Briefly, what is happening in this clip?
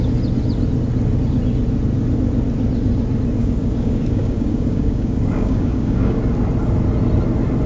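A steady low motor drone with a constant hum running throughout.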